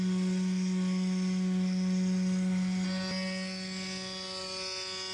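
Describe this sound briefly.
CNC wood router's spindle running steadily while carving wood.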